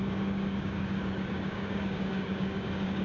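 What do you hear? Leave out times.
John Deere 9500i self-propelled forage harvester chopping corn for silage, running together with a John Deere tractor pulling the forage wagon alongside.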